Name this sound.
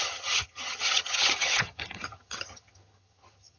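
fur rubbing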